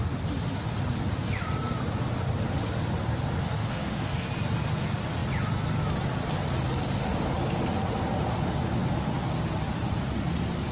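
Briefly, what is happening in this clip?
Insects buzzing in one continuous, steady high-pitched whine.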